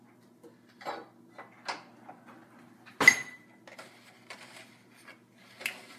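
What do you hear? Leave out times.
Kitchen utensils handled in a drawer and on a counter: scattered knocks and rattles.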